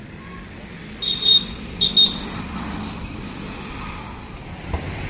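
Two short, shrill, rattling chirps about one and a half seconds in, over a faint steady background hum.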